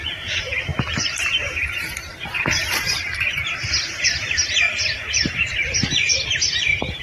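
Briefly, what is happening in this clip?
Several songbirds chirping and trilling together in a faint, continuous morning chorus of short overlapping calls, over a low steady background noise.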